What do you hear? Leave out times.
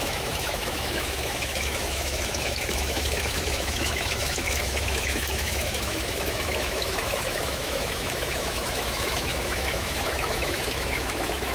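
Water trickling and splashing steadily over the rocks of a small garden pond waterfall, over a low steady hum.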